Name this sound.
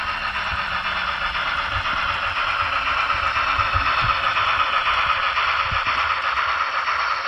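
model train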